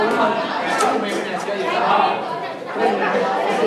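Indistinct chatter of several voices talking over one another in a large, busy room.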